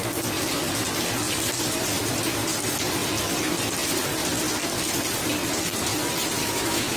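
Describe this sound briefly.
Heavy rain pouring steadily, splashing into puddles on a paved balcony floor.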